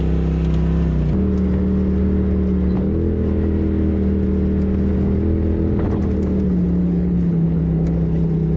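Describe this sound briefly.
Polaris RZR side-by-side engines running under steady throttle over a dirt trail, heard from inside the open cab, the pitch drifting gently with speed.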